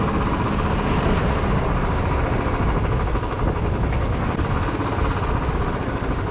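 Royal Enfield motorcycle's engine running steadily as the bike is ridden along the road, with an even rush of road and wind noise.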